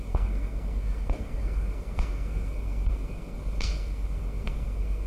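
Hands lightly tapping on the scalp and forehead in a self-massage, a soft sharp pat about once a second.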